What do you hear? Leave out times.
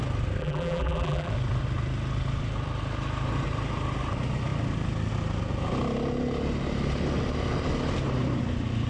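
KTM EXC single-cylinder four-stroke enduro motorcycle engine running under throttle.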